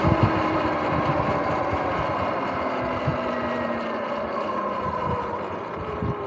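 Sur-Ron X electric dirt bike's motor and drivetrain whine, sliding steadily down in pitch and getting quieter as the bike slows to a stop, with wind buffeting the microphone.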